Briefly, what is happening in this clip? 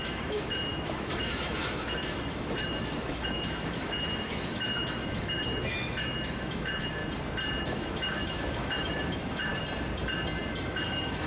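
Pacific Harbor Line low-emission switcher locomotive moving through the yard.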